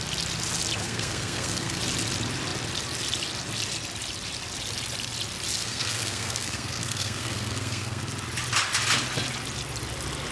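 Hot oil sizzling and crackling as banana fritters deep-fry, over a steady low hum. A louder burst of crackling comes about two-thirds of the way through.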